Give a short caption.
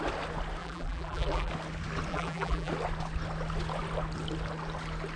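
Footsteps on damp sand along a river shore, a run of short irregular scuffs, over a steady low hum.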